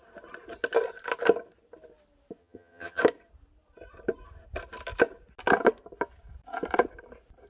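Woody eumnamu (castor aralia) and ogapi branches being cut and snapped: a string of separate sharp cracks and crunches, several in quick pairs.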